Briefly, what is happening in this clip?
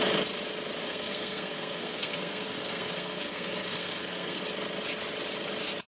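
Compressed air hissing steadily from an air blow gun as it blows dust out of a truck's air-conditioning cabin filter.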